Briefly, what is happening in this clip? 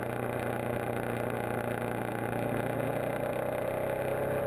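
Motorcycle engine running under way at speed over a steady rush of wind and road noise.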